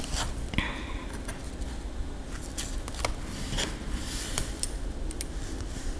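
Glass microscope slides being handled on a table: a series of light clicks and taps as they are picked up and set down, with brief scraping as a black card cover is slid underneath them.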